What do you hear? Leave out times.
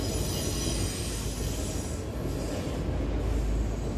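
Cars of a freight train rolling past: a steady rumble of steel wheels on rail, with a few stretches of higher wheel squeal and rattle.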